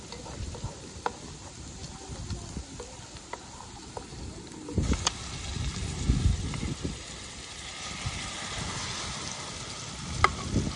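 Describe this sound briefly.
Food sizzling and frying in a pan.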